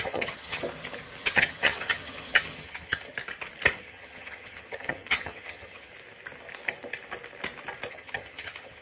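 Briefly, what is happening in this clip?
Eggs frying and sizzling in a stainless steel pan.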